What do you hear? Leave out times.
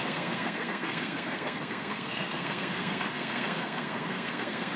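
Freight cars of a Florida East Coast Railway train (boxcars and tank cars) rolling past at close range, their steel wheels running on the rails in a loud, steady noise.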